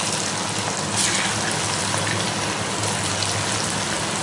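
Vegetable Manchurian balls deep-frying in fully heated oil in a kadhai: a steady sizzle with scattered small crackles.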